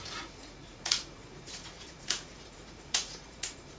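A metal spoon clicking and scraping against a metal mixing bowl while a mixture is scooped out: about six short, sharp clicks spread out, the first the loudest.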